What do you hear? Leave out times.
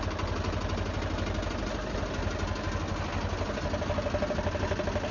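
IMT 542 tractor's diesel engine idling steadily.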